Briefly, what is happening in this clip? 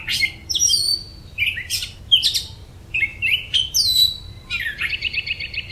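Songbirds chirping and singing in short whistled phrases.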